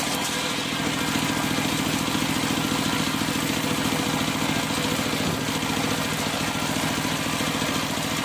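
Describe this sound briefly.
Large engine-driven circular sawmill blade ripping teak into boards, with the machine's steady drone underneath.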